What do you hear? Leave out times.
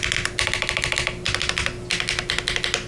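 Continuous fast typing on a Cycle 8 gasket-mounted mechanical keyboard with HMX Ice Cendol switches, GMK Lime keycaps and a polycarbonate plate, no foam: a dense stream of clacky keystrokes broken by a few short pauses, with the spacebar hits sounding sharp.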